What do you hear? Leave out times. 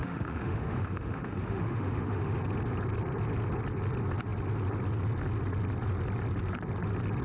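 Steady rush of wind and road rumble on a bicycle-mounted Sony HDR-AS100V action camera during a downhill ride on a paved road.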